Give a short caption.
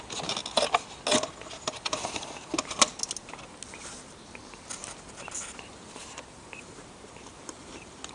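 Plastic and rubber parts of a BMW E46 air intake being handled.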